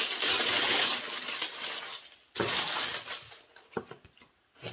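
Tissue wrapping paper crinkling and rustling as it is torn open and unfolded: one long stretch, a shorter burst about two and a half seconds in, then a few light rustles.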